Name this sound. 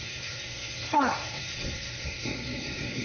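sink tap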